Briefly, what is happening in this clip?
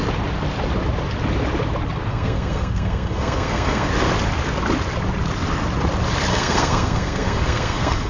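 Wind buffeting a camera microphone over the rush and splash of water along a Laser sailing dinghy's hull while under sail.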